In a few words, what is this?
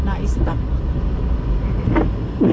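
car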